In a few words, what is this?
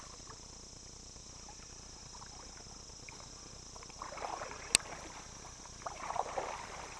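kayak paddle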